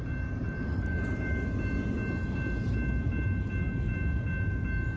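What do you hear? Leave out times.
Loaded double-stack intermodal well cars of a freight train rolling past at close range: a steady low rumble of steel wheels on rail, with steady high ringing tones over it.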